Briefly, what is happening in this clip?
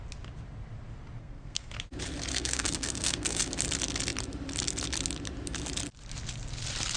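Packaging being handled: cardboard flaps and paper leaflets rustling, with scattered light clicks.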